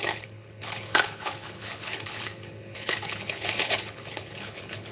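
Crisp fried chayote fritters tipped from a wire-mesh strainer onto a plate: scattered light taps and crunchy clatters, over a faint steady hum.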